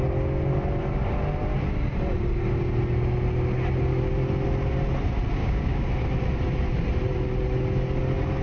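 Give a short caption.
Toyota GR Yaris's turbocharged 1.6-litre three-cylinder engine heard from inside the cabin under hard acceleration. The revs climb and drop back again and again as it is driven through the gears.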